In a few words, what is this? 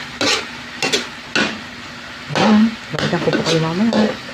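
stir-frying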